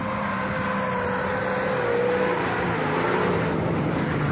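Off-road 4x4's engine running hard at high revs under load, pitch held fairly steady with a slight dip about three seconds in, as it claws up a loose sandy slope.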